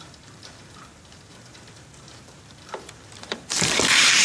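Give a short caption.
Light rain pattering faintly, with scattered drips ticking.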